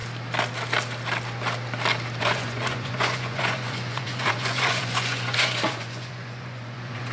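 Seasoning being added from a small container over a steel bowl of mashed potatoes: a run of irregular sharp clicks and rattles, two or three a second, that stops about five and a half seconds in. A steady low hum sits underneath.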